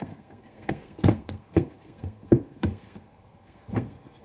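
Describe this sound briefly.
Hand tools on metal as the bolts of a quad's gear lever mounting bracket are undone: a run of light clicks from the wrench.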